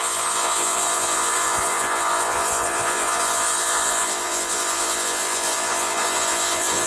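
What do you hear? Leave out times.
Stick-welding arc crackling and sizzling steadily as the electrode burns, with a faint steady hum underneath.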